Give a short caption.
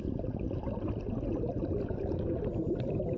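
Underwater sound picked up by a camera in its waterproof housing: a dense, muffled rush of water noise.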